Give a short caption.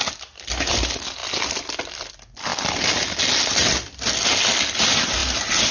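Thin clear plastic bag crinkling and rustling as hands pull it off a small boxed device, in several bouts with brief pauses between them.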